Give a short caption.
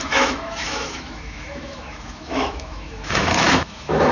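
Irregular clunks, knocks and rustling as boiled rice dough is handled and pressed into the stainless-steel bowl of a dough-kneading machine that is not yet running.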